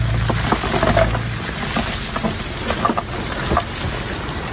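A heavy diesel machine running with a low steady hum, with scattered knocks and rattles; the engine hum drops away about one and a half seconds in, leaving the knocks over a hiss.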